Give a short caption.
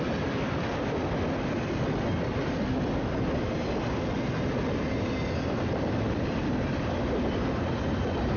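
CN double-stack intermodal freight train rolling past: a steady, loud rumble and rattle of steel wheels and container well cars on the rails.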